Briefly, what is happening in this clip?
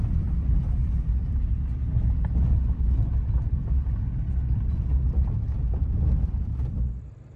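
Mahindra Bolero SUV driving over a rough off-road track.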